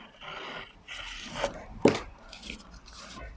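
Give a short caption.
Paper and greyboard being handled and smoothed by hand on a cutting mat, with rustling and rubbing bursts. Scattered light taps and clicks run through it.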